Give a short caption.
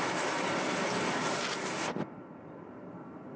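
Industrial nut roasting machine running with a steady mechanical noise and faint humming tones.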